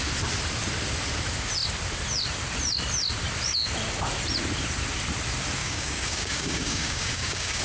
Neuküstrinchen, Deutschland - river Oder bank, reed
at the river Oder, german / polish border, wind in reed
(Sony PCM D50, DPA4060)